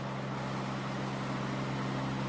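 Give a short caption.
Steady rushing of shallow stream water over stones, with a low, steady hum underneath.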